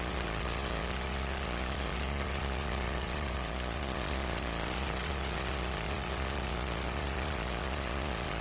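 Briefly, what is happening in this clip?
Steady electrical hum with a buzz of many evenly spaced overtones over a constant hiss, unchanging throughout; no speech or other sound.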